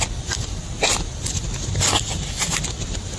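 Gold glitter flower cutouts being picked off glossy slime and gathered in the hand: about half a dozen faint, irregular ticks and crackles.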